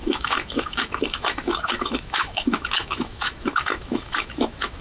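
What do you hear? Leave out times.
Close-miked chewing of soft snail meat: a steady run of clicking mouth sounds.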